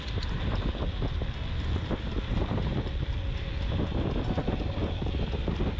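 Wind buffeting the microphone with a deep rumble, mixed with rapid rattling and knocking from a mountain bike riding over rough ground.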